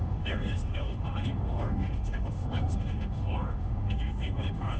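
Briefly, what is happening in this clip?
Low, steady engine and tyre rumble inside the cabin of a 2020 Chevrolet Corvette Stingray C8 cruising in its comfort mode on a bumpy road.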